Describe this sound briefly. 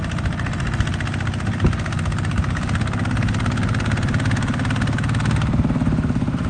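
Single-cylinder diesel engine of a Kubota RT140 two-wheel walking tractor running steadily while it hauls a loaded trailer through a muddy field.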